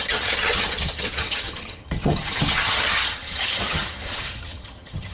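Baseball trading cards being handled and sorted on a tabletop: quick clicks and rustles as the cards are flicked through and slid against each other.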